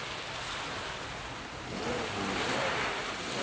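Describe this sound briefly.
Jetboat engines revving over the rush of water, the pitch swinging up and down.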